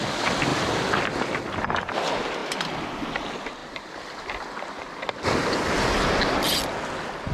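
Sea waves surging and washing over shore rocks, in two swells, the second rising sharply a little past halfway. A few light clicks sound over the top.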